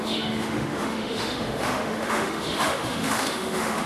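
Horse cantering on indoor arena sand footing: hoofbeats in a regular rhythm about twice a second, over a steady low hum.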